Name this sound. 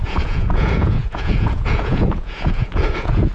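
footsteps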